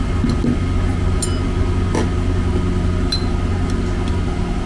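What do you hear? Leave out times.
Steady low room hum with a few light clinks of glass condiment bottles and a spoon against a small ceramic dish.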